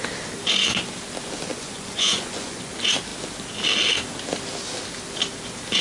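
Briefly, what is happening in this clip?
Craft knife whittling the wood of a Holbein white coloured pencil by hand.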